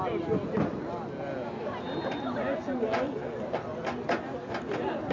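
Voices of players and spectators at a baseball field, chattering and calling out, too distant for words to be made out, with a few sharp knocks or claps.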